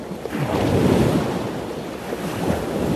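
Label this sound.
sea waves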